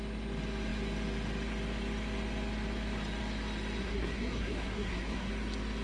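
Compact tractor's engine running at a steady speed, an even, unchanging drone.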